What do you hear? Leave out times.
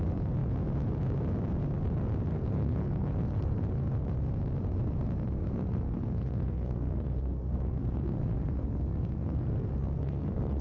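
Honda NX650 Dominator's single-cylinder four-stroke engine running under way, with wind noise on the microphone.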